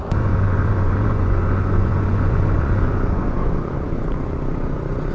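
Yamaha scooter's engine running at a steady cruise with road and wind rumble, heard from the rider's seat. It gets louder about half a second in, then eases a little past the halfway point.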